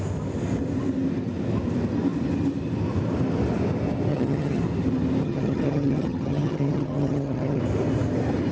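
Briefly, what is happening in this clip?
Corail passenger coaches of a train hauled by SNCF BB 26000-class electric locomotive BB 26037 rolling past on the rails, a continuous wheel-and-rail rumble.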